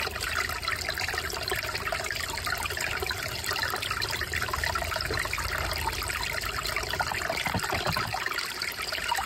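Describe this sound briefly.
Slow-moving shallow creek trickling and babbling over stones and a small cascade between boulders, a steady, even flow.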